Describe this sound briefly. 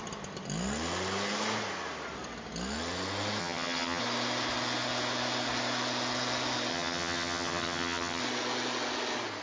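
Two-stroke engine of a STIHL SR 5600 backpack mist blower running at high revs, with a loud rush of air and mist from the fogging nozzle.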